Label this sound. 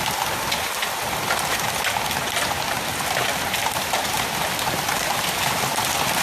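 rain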